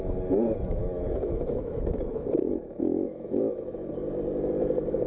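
Child's motocross bike engine revving up and down as it rides. It gives a few short throttle blips about two and a half seconds in, then holds a steadier note.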